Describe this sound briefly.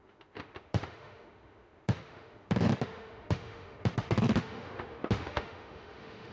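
Daytime fireworks: aerial shells bursting in loud, sharp bangs, some single and some in quick strings.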